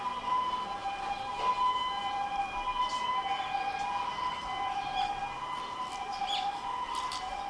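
Two-tone hi-lo siren of a Japanese ambulance, alternating between a higher and a lower note about every 0.6 seconds.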